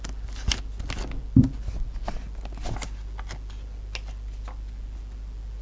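Glue stick being rubbed on paper while a sticker sheet is handled on a notebook page: a run of light clicks and rustles, with one sharper knock about one and a half seconds in, thinning out after about three seconds.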